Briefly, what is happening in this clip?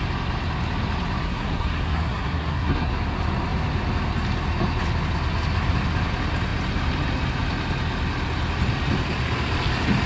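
Ford F-350 Super Duty's Power Stroke diesel engine running steadily at low revs as the truck slowly reverses a fifth-wheel trailer.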